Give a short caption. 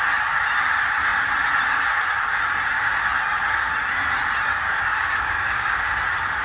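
Pink-footed geese in a flock of thousands calling in flight: their high-pitched contact calls blend into one steady, continuous chorus.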